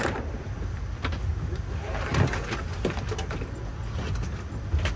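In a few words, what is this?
vehicle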